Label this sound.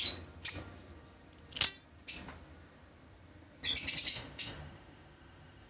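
birds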